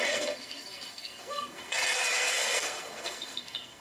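Two short rushing noises, the first at the very start and the louder, longer one about two seconds in. After them a small bird chirps a quick series of short, high, falling notes near the end.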